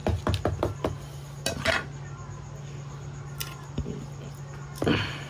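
Machete blade clicking and scraping against a bamboo handline spool and the tiled floor: a quick run of light clicks in the first second, two louder clacks just before two seconds in, and a short scrape near the end.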